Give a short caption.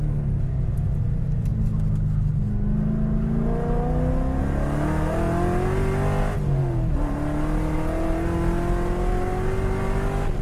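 2010 Corvette Grand Sport's 6.2-litre LS3 V8 heard from inside the cabin while being driven hard on track.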